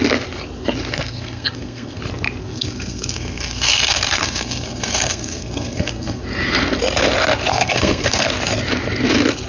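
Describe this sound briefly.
Close-up biting and chewing of frozen carbonated ice pillow, a crisp, irregular crunching that runs on throughout.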